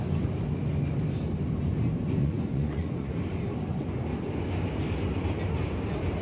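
R160 subway car running through a tunnel, heard from inside the car: a loud, steady rumble of wheels on rail.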